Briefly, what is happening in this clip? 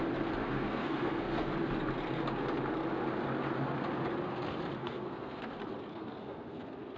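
Engine of a ride-on 1/8-scale model locomotive idling steadily.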